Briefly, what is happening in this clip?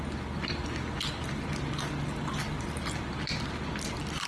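Close-up chewing and biting of crispy deep-fried pork hock skin (lechon kawali), scattered crackly crunches.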